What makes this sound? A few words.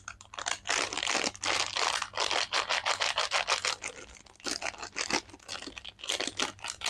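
candy wrapper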